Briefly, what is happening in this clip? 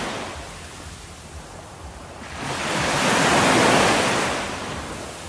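Ocean surf.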